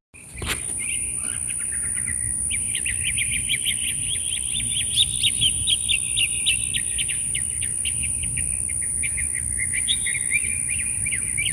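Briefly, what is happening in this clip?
Small birds chirping and twittering continuously as a dense chorus, over a steady high-pitched whine.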